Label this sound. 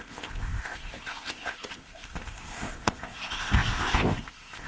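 boat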